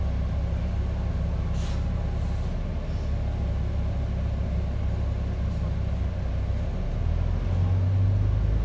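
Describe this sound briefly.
Volvo B10TL double-decker bus's diesel engine and drivetrain running while the bus drives, heard from inside the upper deck as a steady low rumble.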